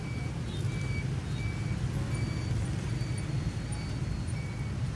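Dense rush-hour motorbike and car traffic running past close by as a steady low rumble. A faint, short high beep repeats at an even pace throughout.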